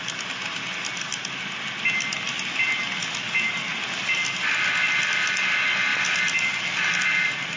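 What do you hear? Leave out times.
Model freight cars rolling past on the track, a steady rolling hiss with rapid wheel clicking.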